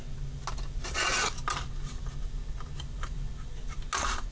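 Plastic model parts being handled and pressed together by hand: scattered small clicks, with two short scraping rubs, about a second in and near the end.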